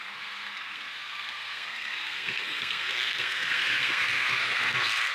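Bachmann HO-scale model train running on its track, a steady whirring hiss of motor and wheels that grows louder, as if passing close, with a few light knocks.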